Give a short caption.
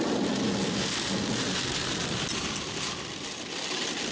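Rain and wet road noise heard from inside a car driving through a storm, a steady rushing hiss.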